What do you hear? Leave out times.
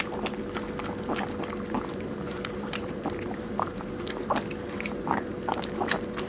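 Pug licking and chewing at a rubber Kong toy filled with peanut butter: a continuous run of wet smacks and small sharp clicks.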